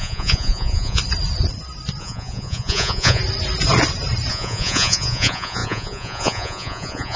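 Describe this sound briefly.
Wood campfire crackling, with scattered sharp pops over a steady high hiss and thin whine.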